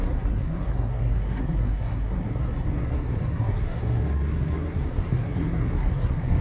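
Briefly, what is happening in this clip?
Doosan DL250 wheel loader's diesel engine running steadily, heard from inside the cab, with a faint whine that rises and falls now and then.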